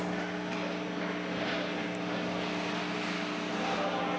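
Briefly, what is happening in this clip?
Ice hockey play heard in a rink: sharp knocks and clacks of sticks, puck and boards, with short shouts from players, over a steady hum.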